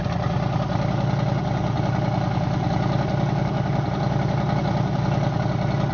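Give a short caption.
Twin-turbo LS V8 of a 1965 Chevy C10 idling steadily with side exhaust, just after being started.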